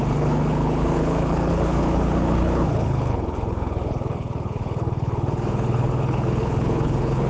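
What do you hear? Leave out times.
Royal Enfield Classic 500's air-cooled single-cylinder engine running as the motorcycle rides downhill, its note dropping and rising several times as the rider eases off and opens the throttle.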